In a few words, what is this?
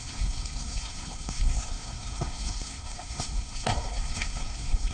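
tennis racket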